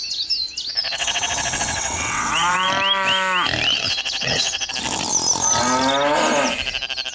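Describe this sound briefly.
A cow mooing.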